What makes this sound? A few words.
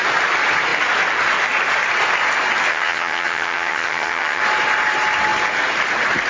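applause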